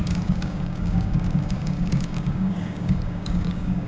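Computer keyboard keys and mouse buttons clicking now and then, a few short separate clicks, over a faint low steady hum.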